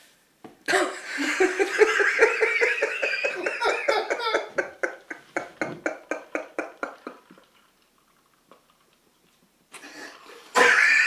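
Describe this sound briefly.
High-pitched laughter: a long laugh whose quick pulses slow down and trail off.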